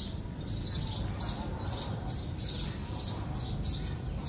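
Small birds chirping repeatedly, about three short high chirps a second, over a steady low background rumble.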